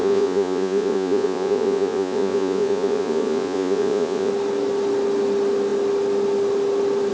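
Shop dust collector blower running steadily, drawing air through open blast gates: a loud, constant hum with a strong steady tone over a rushing air noise.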